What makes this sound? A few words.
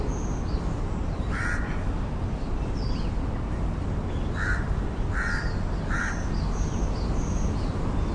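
crow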